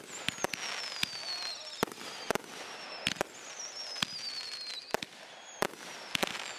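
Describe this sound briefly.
Fireworks finale barrage.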